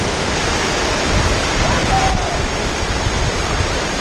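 Steady rush of whitewater churning through a rapid on a small river running high.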